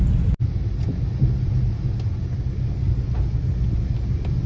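Steady low rumble of a car driving on a rain-soaked road, heard from inside the cabin, with a brief dropout about half a second in.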